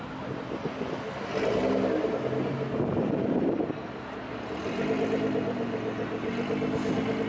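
A car engine and exhaust running close by. It swells louder twice with light revs, about one and a half seconds in and again from about four and a half seconds in, with a steady pulsing note between.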